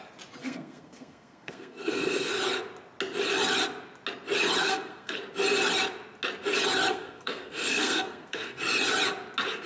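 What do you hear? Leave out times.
Gold Medal hand file scraping across the forged steel of a hatchet head held in a vise, in steady push strokes.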